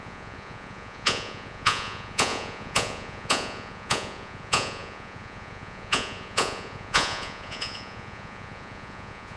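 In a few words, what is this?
tractor trailer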